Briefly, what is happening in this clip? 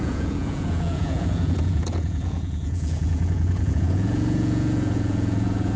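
Can-Am ATV engine running throughout as the machine rides off, its pitch rising and falling with the throttle.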